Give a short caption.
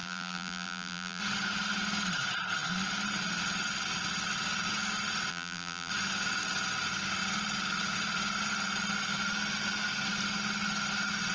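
Electric food processor motor running steadily at speed.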